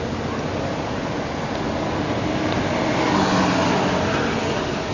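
Steady rumble and hiss of road traffic going by, swelling a little past halfway as a vehicle passes.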